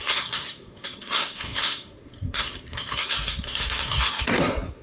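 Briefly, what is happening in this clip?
Rapid clicking and clacking of a 3x3 speedcube's layers being turned fast during a solve.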